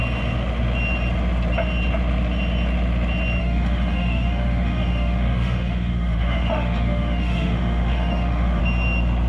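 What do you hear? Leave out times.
Takeuchi TB240 mini excavator's diesel engine running steadily.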